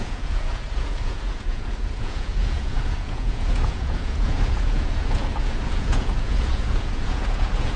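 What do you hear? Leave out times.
Inside a truck cab while driving slowly on a dirt road: a steady low rumble of engine and tyres with rushing wind-like noise.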